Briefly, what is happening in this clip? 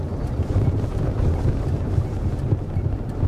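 A truck's engine running steadily on the move, a low rumble with road noise and wind noise over it.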